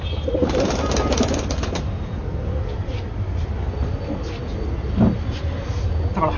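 Tumbler pigeon flapping its wings in a brief flurry of quick strokes about half a second in, over a steady low rumble; a few short voice sounds follow later.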